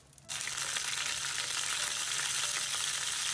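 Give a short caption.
Cornstarch-dusted, pre-boiled swimming crabs frying in hot sesame oil in a frying pan over high heat.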